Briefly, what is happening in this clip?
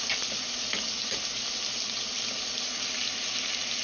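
Pork, onions and garlic sizzling in hot oil in a nonstick pot, stirred with a wooden spatula that clicks against the pan a few times.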